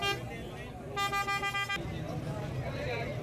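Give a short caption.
A vehicle horn honking in two quick runs of short toots.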